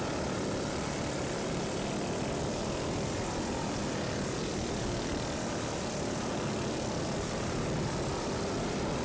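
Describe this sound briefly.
The small engines of several racing lawn mowers running hard together as the pack laps the track, a steady engine drone with no breaks.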